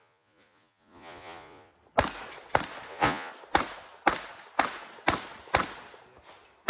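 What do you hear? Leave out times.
Rapid shots from a Glock 26L 9mm pistol. Three shots come first.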